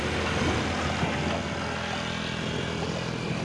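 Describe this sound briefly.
Small motor-scooter engine running steadily while riding, with road and wind noise.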